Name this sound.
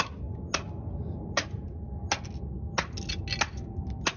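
hammer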